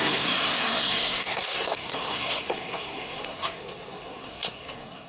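Scattered light clicks and taps of a hand tool and small hardware being handled against the underside of a particleboard shelf. The loudest taps come about one and a half seconds in and again near five seconds.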